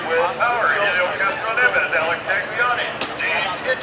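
Speech only: a voice talks on and on over outdoor background noise, with no race car heard.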